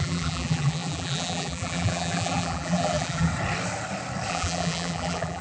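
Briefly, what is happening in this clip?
Several full-size demolition derby cars with engines revving hard, rising and falling, as they drive and ram in the mud, with a few sharp bangs of impacts.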